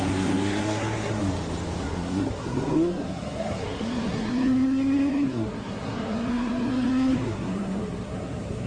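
BMW X3 35i's turbocharged 3.0-litre straight-six engine pulling under acceleration, its note climbing and then dropping sharply about three times, as it drives around a circle.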